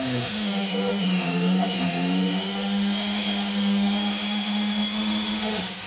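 Angle grinder running with its cutting disc grinding into the case of a 6V sealed lead-acid battery. The motor's pitch dips briefly about half a second in, then holds steady under load, and it stops shortly before the end.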